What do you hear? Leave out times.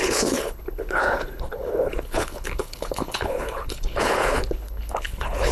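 Close-miked eating sounds: a person biting into and chewing roasted sheep meat, with wet mouth clicks and crunchy bites at an irregular pace.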